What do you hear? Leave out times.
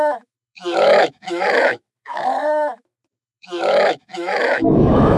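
A person's voice making creature calls for toy dragons.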